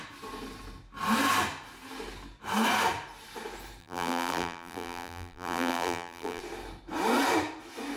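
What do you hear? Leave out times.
Rip-sawing European oak by hand with a 700 mm frame saw fitted with a deep, fine-toothed Japanese-style blade.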